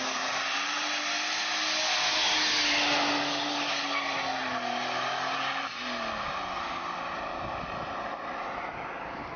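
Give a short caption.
Ford Consul Coupe's turbocharged 2.9-litre V6 running.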